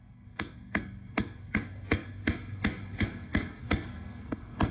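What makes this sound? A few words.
hammer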